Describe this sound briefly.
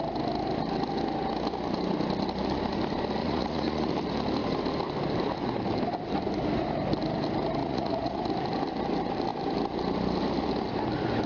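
Go-kart running hard, heard from on the kart.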